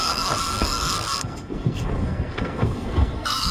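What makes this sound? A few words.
fishing reel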